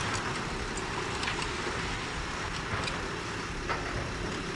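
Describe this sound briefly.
Cat D6N bulldozer's diesel engine running steadily under working load.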